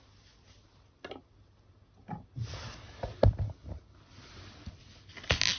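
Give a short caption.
Handling noise from a plastic toy air pump ball blaster being loaded with foam balls: scattered clicks, knocks and rustles of hard plastic, in clusters.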